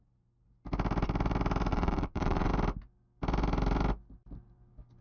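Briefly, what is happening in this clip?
Scattered light clicks and scrapes of a hand tool on the laptop's plastic.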